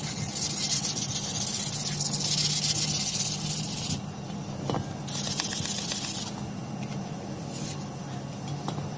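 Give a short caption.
Coarse P220 sandpaper rubbing hard on a motorcycle exhaust header pipe, scraping off caked-on dirt.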